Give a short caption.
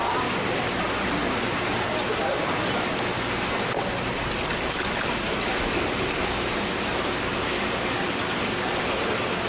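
Busy fish-market ambience: a steady hubbub of background voices and market noise, with a few sharp knocks of a knife on a plastic cutting board as fish are filleted, and water sloshing as fish are rinsed in a basin.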